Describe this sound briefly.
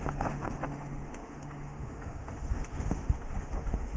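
Mountain bike descending a rough, dry dirt trail: a steady crackling rush of tyres on dirt and loose gravel, with many small knocks and rattles from the bike.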